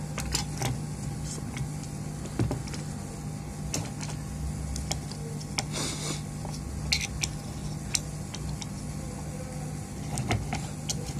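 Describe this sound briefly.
Small scattered clicks and taps of hand tools working on a PS4 Pro power supply board, prying loose a blown capacitor, over a steady low hum.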